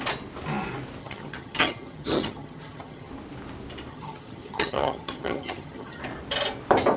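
Scattered clinks, clicks and knocks of small hard objects being picked up and set down on a lab bench, with a few louder knocks.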